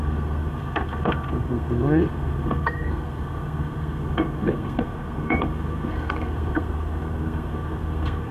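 A series of light, sharp clicks and clinks of a pen-type pH meter and a plastic stirring stick knocking against a glass jar, about ten in all, the loudest about a second in, a few with a brief ringing. A low steady hum lies underneath.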